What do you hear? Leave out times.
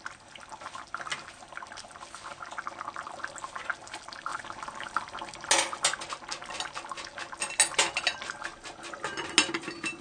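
A metal slotted spoon scraping and clinking in an aluminium pot of simmering curried pig's trotters and butter beans, stirring the stew off the bottom where it is starting to stick.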